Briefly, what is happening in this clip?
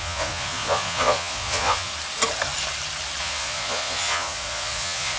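Tofu cubes stir-frying in chili sauce in a nonstick wok: a steady sizzle with frequent clicks and scrapes of a metal spatula against the pan.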